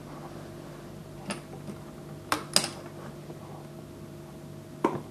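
Short plastic clicks of buttons being pressed on a fireTEK FTM-99Nx firing-system controller's keypad: one press about a second in, two close together near the middle, one near the end. A faint steady electrical hum lies under them.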